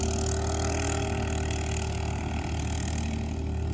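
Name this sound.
boat engine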